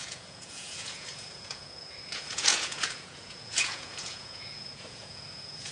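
A steady, high-pitched insect drone, with two short louder noises a little before and after the three-second mark.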